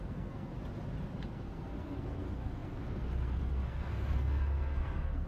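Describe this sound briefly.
Steady rush of floodwater pouring through a dam, with motor vehicles going by on the bridge.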